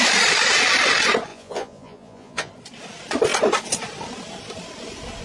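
Angle grinder cutting the steel outer race of a ball bearing, its sound falling in level and pitch before cutting off about a second in. After that, a few short light metallic clicks and clinks as a steel bearing ball and lathe chuck jaws are handled.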